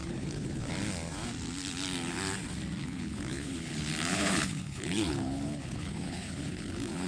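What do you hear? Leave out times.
Motocross dirt bike engines revving up and down as the riders accelerate and shift around the track.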